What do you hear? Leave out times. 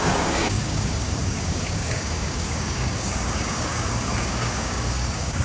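City street traffic noise with wind rumbling on the microphone.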